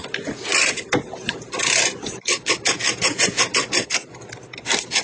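Socket ratchet clicking as a bracket bolt is backed out. First come a few short rasping runs of fast clicks, then from about halfway a string of quick single clicks, about five a second, with a brief pause near the end.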